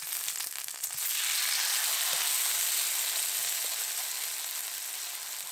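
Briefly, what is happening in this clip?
Food frying in a hot pan.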